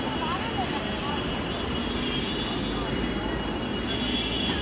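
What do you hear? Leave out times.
Steady noise of busy city road traffic, with indistinct voices of passers-by mixed in.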